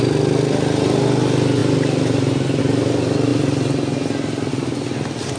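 An engine running steadily and fading gradually as it moves away, with a short sharp click near the end.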